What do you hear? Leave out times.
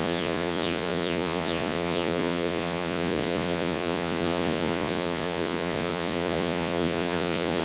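Steady rushing of a shallow river flowing over stones, with a steady high whine on top.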